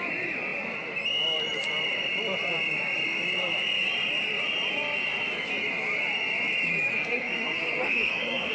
Protests in Zagreb, 3 March (4) - against the corrupted neoliberal system
marching towards the crucial locations of power: the National bank, the headquaters of the ruling conservative party, national television, newspapers, police, powerfull corporations...
City of Zagreb, Croatia, 3 March 2011